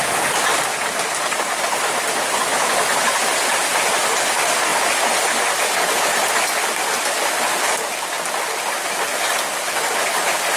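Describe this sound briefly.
Heavy downpour.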